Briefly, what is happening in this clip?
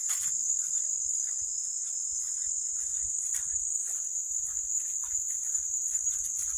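Steady, high-pitched insect chorus, an even buzz that never lets up, with irregular footsteps and brushing along the trail.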